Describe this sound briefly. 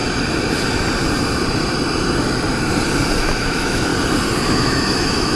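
Screw-on gas burner on a Coleman Xtreme canister burning steadily with an even hiss, heating a frying pan held on top of it.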